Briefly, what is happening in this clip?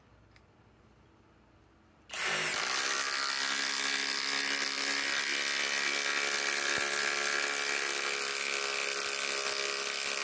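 Kobalt XTR impact driver hammering steadily under load as it sinks an 8-inch lag screw into stacked lumber.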